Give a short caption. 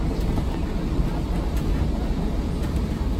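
Century-old railway carriage in motion, heard from inside: a steady low rumble of the wheels and running gear on the track, with a few faint clicks.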